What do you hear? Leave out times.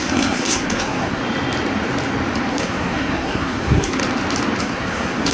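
Crinkling and crackling of a small plastic snack packet handled by a toddler's fingers, in scattered bursts of clicks.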